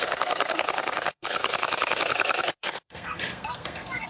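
Splatrball gel ball blaster firing in a rapid, evenly spaced stream of shots, cut off twice briefly and stopping about three seconds in. Voices shouting near the end.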